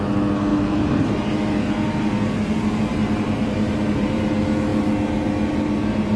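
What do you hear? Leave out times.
Disc screen running steadily, its rotating disc shafts screening wet sawdust, with a constant machine hum of two low tones and fainter higher whine above.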